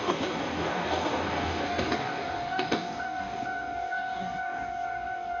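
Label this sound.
level crossing bell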